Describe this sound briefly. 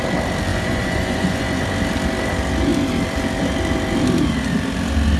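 Honda GX35 35cc four-stroke engine on a small outboard drive, running steadily at high throttle and pushing a pontoon boat through choppy water, with water rushing beneath.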